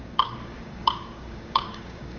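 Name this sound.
metronome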